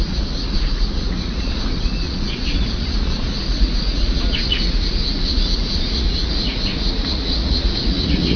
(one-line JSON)
{"title": "卑南里, Taitung City - In farmland", "date": "2014-09-09 08:49:00", "description": "Birdsong, Crowing sound, Traffic Sound, the sound of aircraft flying, Train traveling through", "latitude": "22.78", "longitude": "121.12", "altitude": "36", "timezone": "Asia/Taipei"}